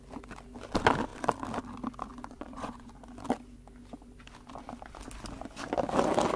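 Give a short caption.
Close-up handling of mini wafer ice cream cones: a wrapper crinkling and wafer crunching in two louder stretches, with scattered light taps and clicks of cones set down and handled. The motorcycle engine is not running.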